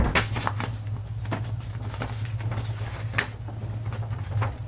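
Sheets of paper rustling and crackling as they are handled and shifted, in short irregular bursts, with one sharp click a little past the middle. A steady low hum runs underneath.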